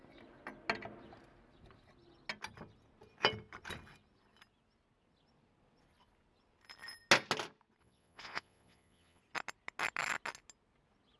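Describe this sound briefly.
Sharp knocks and clinks of aluminium engine parts being handled and set down.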